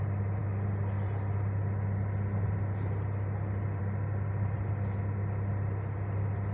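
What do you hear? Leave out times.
Vehicle engine and road noise heard from inside the cab while driving, a steady low drone.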